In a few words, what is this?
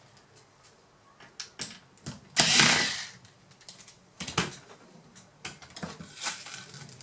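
electric screwdriver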